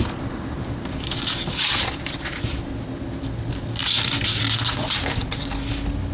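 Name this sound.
book pages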